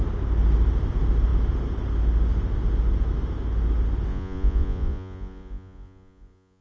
One of a series I recorded for use in videao soundtacks.